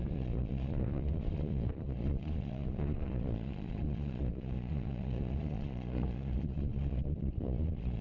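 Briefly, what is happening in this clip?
Wind buffeting the microphone of a camera riding on a road bike in a moving pack: a loud, steady low rumble.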